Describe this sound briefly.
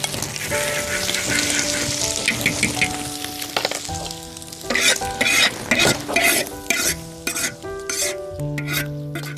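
Beaten egg frying with a loud sizzle in hot oil in a large iron wok.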